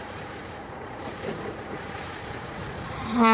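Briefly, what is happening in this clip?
Brill Model 75 railcar running as it moves slowly.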